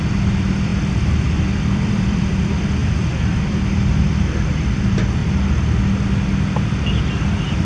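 Steady low mechanical drone, like an engine running, holding at a constant level, with a faint click about four and a half seconds in.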